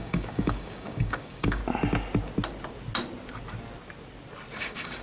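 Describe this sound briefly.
Scattered light metallic clicks and taps as piston rings and a piston are handled and worked into the cylinder of a Saviem air compressor by hand.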